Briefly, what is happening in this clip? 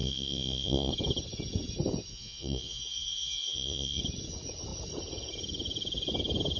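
Insects trilling at dusk.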